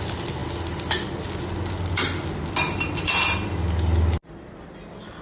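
A steel spoon stirring and scraping poha being reheated in a stainless steel kadai, metal scraping on metal several times over a light sizzle. The sound cuts off abruptly about four and a half seconds in, leaving quieter room tone.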